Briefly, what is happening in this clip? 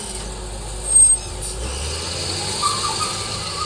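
Lonking wheel loader's diesel engine running under load.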